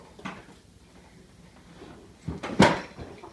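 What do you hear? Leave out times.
A red plastic ride-on toy knocking and bumping on a hardwood floor and against furniture as a toddler pushes it: a few separate thuds.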